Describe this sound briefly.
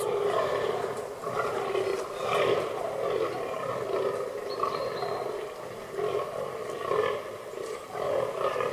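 Fallow bucks groaning in the rut.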